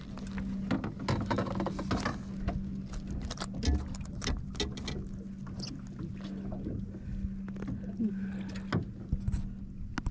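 A steady low hum from the boat runs under a string of sharp knocks and taps as a hooked sheepshead and its egg sinker are brought up over the side of a fiberglass boat and handled at the gunwale.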